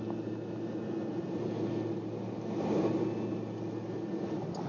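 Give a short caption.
Airplane engines droning steadily, heard from inside the passenger cabin.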